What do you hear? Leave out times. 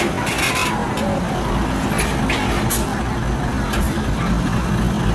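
Diesel engine of a loaded heavy tandem-axle truck running under load as it crawls through deep mud.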